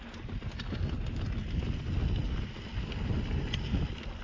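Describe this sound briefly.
Mountain bike rolling along dry dirt singletrack: tyres running over the dirt and the bike rattling, with wind rumbling on the camera microphone.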